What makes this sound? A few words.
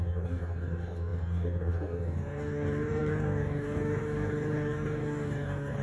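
vehicle engine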